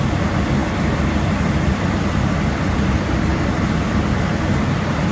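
Steady, deep rushing noise inside an airliner cockpit in cruise flight: air streaming over the fuselage and the cabin air-conditioning, even and unbroken.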